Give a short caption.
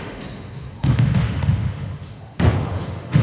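Basketballs bouncing on a wooden gym floor.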